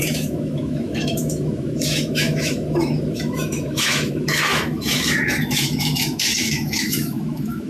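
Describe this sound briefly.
Paint scraper scraping old, kerosene-softened silicone sealant off the edge of a granite countertop in a series of short, irregular scrapes, over a steady low hum.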